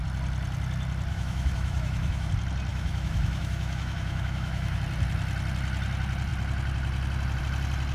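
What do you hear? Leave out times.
1963 Fendt Farmer 2D tractor's diesel engine running steadily while it pulls a hay tedder through the cut hay. A few short knocks stand out over it.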